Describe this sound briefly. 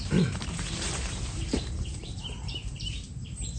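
Hand saw cutting through a bougainvillea branch in fast back-and-forth strokes, in two bouts.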